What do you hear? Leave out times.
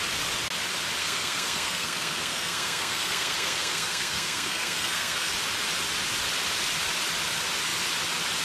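Waterfall pouring into a rocky pool: a steady hiss of falling water.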